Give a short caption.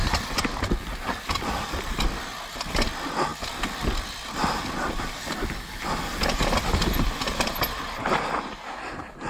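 Mountain bike ridden down a steep, rocky dirt trail: tyres rolling over dirt and rocks, with frequent knocks and rattles from the bike over the bumps. The noise is loud and continuous.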